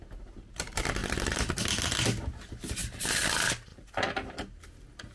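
A small, flexible oracle deck being shuffled by hand: a fast run of card flicks about half a second in, a second burst around two and a half seconds in, then a few separate clicks near the end.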